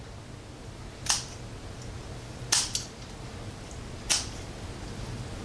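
Kitchen scissors snipping through the elastic netting on a cooked leg of lamb: three sharp, short snips, each about a second and a half apart.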